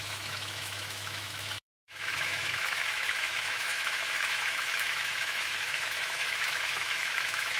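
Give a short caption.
Chicken pieces sizzling steadily in hot oil in a karahi.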